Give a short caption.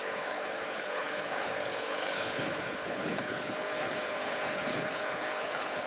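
Car engine held at high revs during a burnout, the rear tyres spinning and squealing on the pavement; the sound stays steady throughout.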